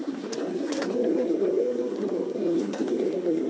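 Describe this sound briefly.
A flock of domestic pigeons cooing together in a loft, many low coos overlapping into a continuous murmur, with a few sharp clicks mixed in.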